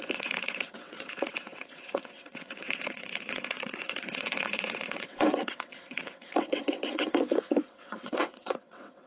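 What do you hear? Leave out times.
Two-part epoxy resin being stirred in a plastic mixing cup.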